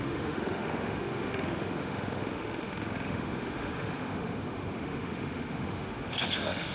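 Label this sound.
helicopter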